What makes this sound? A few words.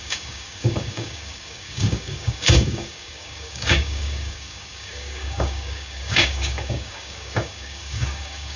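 knife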